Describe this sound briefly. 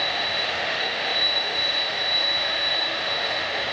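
Airliner jet engines spooling up.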